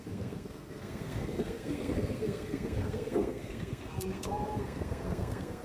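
Wind buffeting the microphone in a steady low rumble, with two brief sharp clicks close together about four seconds in.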